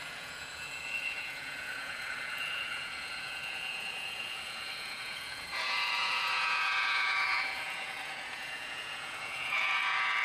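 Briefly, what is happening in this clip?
HO-scale model train running, with its wheels and motor making a steady running noise and a whine that rises and falls.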